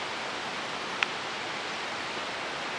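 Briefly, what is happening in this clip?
Steady outdoor rushing noise, even and unbroken, with a few faint clicks.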